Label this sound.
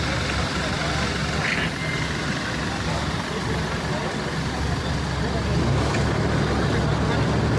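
vehicle engine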